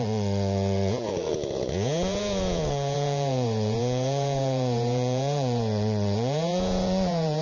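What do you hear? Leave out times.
ECHO petrol chainsaw cutting through thick sea buckthorn roots.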